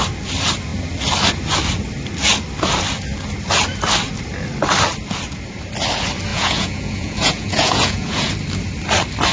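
A hand raking and rubbing coarse dry yellow grits across a woven bamboo tray, the grains scraping and rustling against the bamboo weave in short, repeated strokes about two a second.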